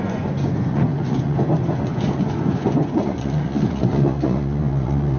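KiHa 110 diesel railcar running, heard from inside the car: a steady diesel engine hum over wheel and rail noise, with a few light clicks.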